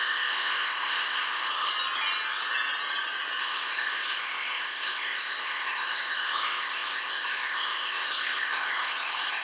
Byodoji hangs a collection of more than 3000 glass wind chimes every summer.